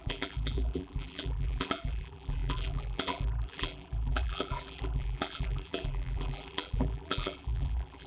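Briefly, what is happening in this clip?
Metal spoon scraping and knocking against stainless steel pots in quick, irregular strokes as chopped onions and tomatoes are spooned into a pot of lamb frying in oil, with sizzling underneath.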